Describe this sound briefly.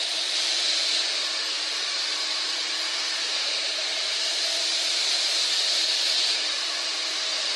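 Hand-held hair dryer blowing continuously over long hair.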